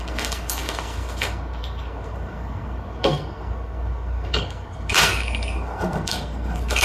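Scattered metal clicks, clinks and knocks of bolts and hand tools being handled while fitting motor mount bolts into a lawn tractor frame, with one sharp clank about five seconds in.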